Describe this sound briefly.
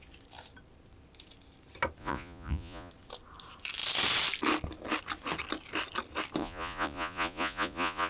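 Close-miked eating of marinated raw crab with rice: crunching and chewing made of many quick wet clicks.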